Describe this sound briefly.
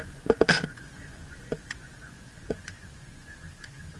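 Camera handling noise inside a car.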